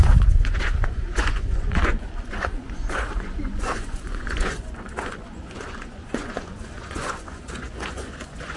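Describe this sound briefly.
Footsteps of a person walking, with faint voices of people in the background.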